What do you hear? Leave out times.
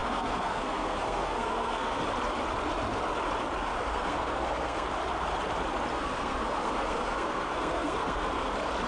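Fast-flowing floodwater rushing steadily along a river that has burst over a footpath, a constant even wash of moving water.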